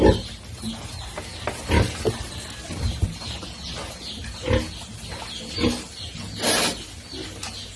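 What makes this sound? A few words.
pig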